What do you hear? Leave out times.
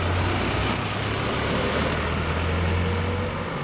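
Traffic noise beside a construction site.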